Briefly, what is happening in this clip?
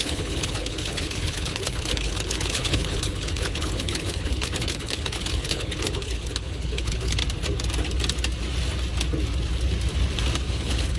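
Heavy storm rain with hail drumming on a car's roof and windshield, heard from inside the cabin as a dense patter of impacts over the low drone of the car driving on a wet road.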